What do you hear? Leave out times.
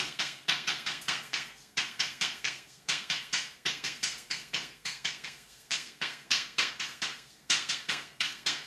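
Chalk writing on a blackboard.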